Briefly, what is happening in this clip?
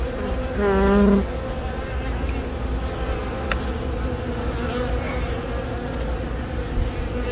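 Honeybees buzzing steadily over an open brood frame.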